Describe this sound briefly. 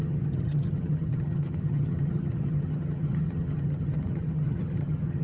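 Jet airliner heard from inside the cabin over the wing while taxiing.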